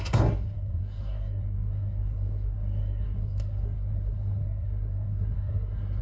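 Wire whisk knocking and scraping against a glass bowl as the last of the batter is scraped out, a cluster of knocks about half a second in and another near the end, over a steady low hum.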